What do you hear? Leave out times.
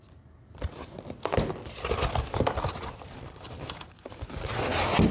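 Cardboard and plastic packaging being handled while a small humidifier is unboxed: paper and plastic crinkling and rustling in several stretches, with scattered sharp knocks and thunks as pieces are set down.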